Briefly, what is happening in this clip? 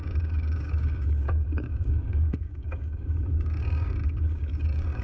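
Steady low rumble of wind buffeting the microphone and tyre and road vibration from a GoPro riding along on a bicycle over cracked asphalt. A higher-pitched noise comes and goes in stretches.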